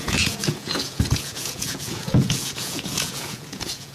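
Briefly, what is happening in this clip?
Microfiber cloth rubbing over a handgun and the pistol being handled on a rubber mat: irregular rustling with soft knocks and clicks.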